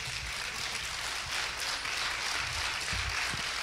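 Congregation applauding, a steady patter of many hands clapping.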